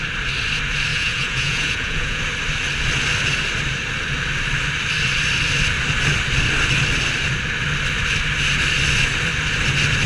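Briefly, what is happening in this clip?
Snowboard sliding and carving on packed snow, with wind rushing over the microphone.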